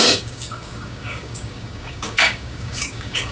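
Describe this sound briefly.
Eating sounds at the table.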